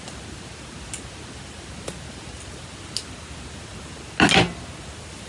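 Handling noise while hand-sewing: a few faint clicks, then a louder double click about four seconds in and a smaller knock near the end.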